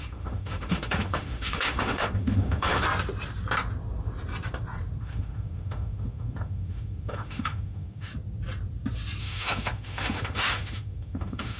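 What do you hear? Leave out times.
Hands handling a white plastic vent-fan housing and its wiring close up: irregular clicks, knocks and rubbing of hard plastic, with the rustle of wires.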